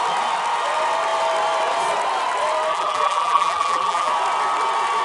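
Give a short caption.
Theatre audience cheering, whooping and shouting together, a steady loud roar of many voices with high whoops rising and falling through it.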